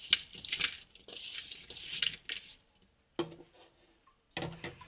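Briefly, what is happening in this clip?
Hands mixing and rubbing pieces of fish in a wet red spice coating inside a large metal kadai: repeated bursts of squishing and rubbing against the pan.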